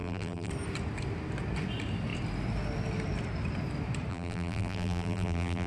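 Steady rumble of street traffic, with light clicks and scrapes of a metal spoon tossing shredded green mango salad in a stainless steel bowl.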